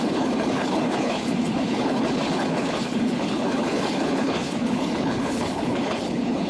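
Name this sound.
diesel locomotive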